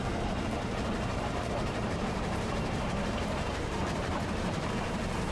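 Steam locomotive running, heard as a steady, noisy rumble.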